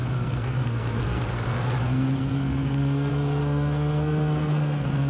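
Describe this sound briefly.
Arctic Cat snowmobile engine running under way, heard from on the sled. Its note drops and climbs a few times as the throttle is eased off and opened again.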